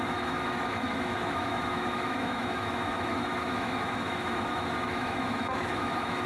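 Pampered Chef stand mixer running steadily with its dough hook turning in bread dough as flour is added. A couple of light knocks near the end as the flour scoop tips into the mixing bowl.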